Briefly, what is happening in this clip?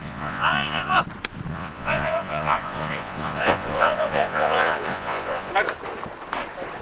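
Polo players shouting short calls to each other, with scattered sharp clicks.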